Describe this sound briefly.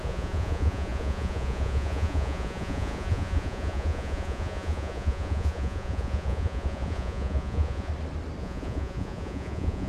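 Low diesel engine drone from a passing container ship and its escort tug.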